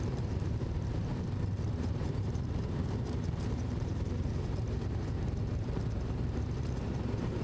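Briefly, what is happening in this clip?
Cabin noise inside an MD-88 jetliner with its engines running: a steady low engine drone.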